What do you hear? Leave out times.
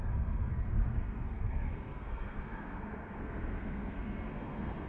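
Large airplane passing close by as it comes in to land.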